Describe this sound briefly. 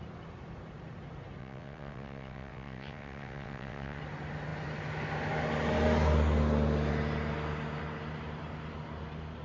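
A motor vehicle passes close by.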